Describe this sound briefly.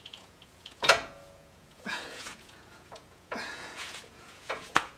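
Irregular metal clanks and clinks as a compressed coil spring and its spring compressor are worked into a Jeep JL's front axle spring seat, a dozen or so knocks, some ringing briefly.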